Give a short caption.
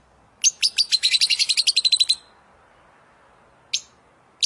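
Lovebirds chirping: sharp, high single chirps broken by several fast runs of rapid chirps.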